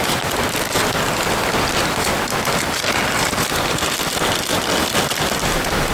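Crinkling and rustling as hands handle charred-cloth tinder over a foil ground sheet: a stream of small, sharp crackles.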